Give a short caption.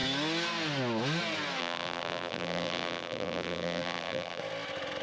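Husqvarna two-stroke enduro motorcycle engine being revved up and down in quick bursts as the rider works the bike up a steep, rocky climb.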